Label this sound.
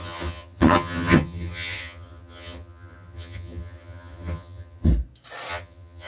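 rubbing wood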